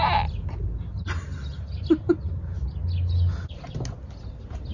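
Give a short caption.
A person imitating crow caws.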